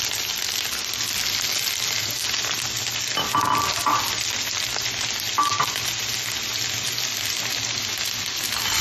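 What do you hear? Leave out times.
Green beans sizzling in hot oil with softened onion and garlic in a non-stick frying pan.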